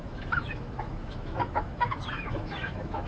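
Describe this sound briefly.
A small mixed flock of chickens clucking as they forage.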